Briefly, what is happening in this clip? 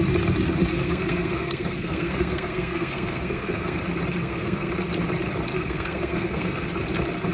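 Water boiling hard in the heating chamber of an Aphrodite tabletop hair and face steamer: a steady low rumble of bubbling as the steam builds.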